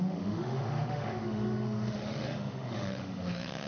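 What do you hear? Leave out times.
Several demolition derby cars' engines running together, revving up and easing off with the pitch rising and falling.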